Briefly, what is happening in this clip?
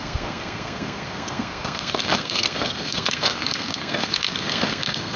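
Horse grazing: a quick, irregular run of crisp crunches and rips as it crops and chews grass.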